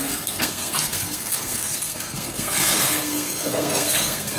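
Ground salsa sizzling as it fries in hot oil with onion in a pot, a steady hiss with a few light clinks.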